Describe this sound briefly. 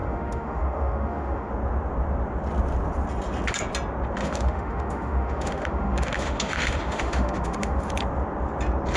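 Blue jays pecking and cracking peanuts at a feeder bowl: irregular sharp clicks and cracks, in clusters.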